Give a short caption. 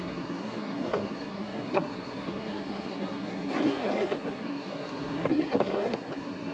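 Fiat 124 Spider electric wiper motor running.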